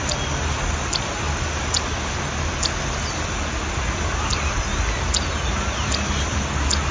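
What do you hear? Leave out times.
Open-air riverside ambience: a steady low rumble and hiss.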